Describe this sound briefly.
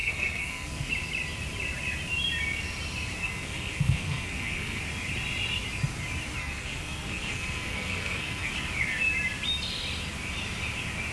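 Birds chirping on and off in short high-pitched calls over faint steady background noise.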